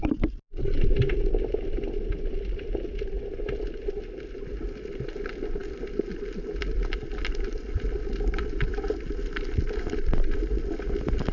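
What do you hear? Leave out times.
Underwater sound picked up by a camera in its housing: a steady muffled water hiss with scattered clicks and crackles.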